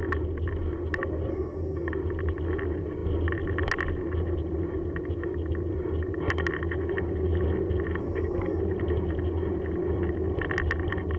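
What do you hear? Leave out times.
Bicycle with knobbly cyclocross tyres rolling over rough tarmac, picked up by a camera mounted on the bike: a few separate knocks as it gets going.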